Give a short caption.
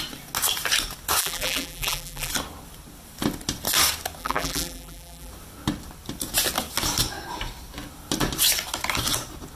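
Playing cards and plastic poker chips being handled on a glass tabletop: irregular clicks, taps and short sliding scrapes as cards are set down and chips pushed along.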